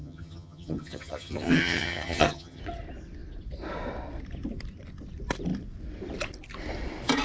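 Irregular splashing and dripping water as a just-hooked fish is landed, with a few short sharp knocks.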